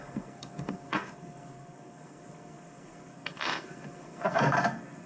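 A sharp click about a second in, then a short rustle and a quick cluster of knocks near the end, the small sounds of hands handling things at a desk, over a faint steady hum.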